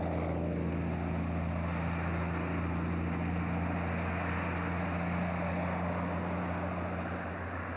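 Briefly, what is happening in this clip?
Diesel logging truck and laden log trailer driving past on a bend, its engine running with a steady low drone.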